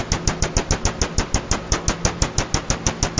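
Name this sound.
bat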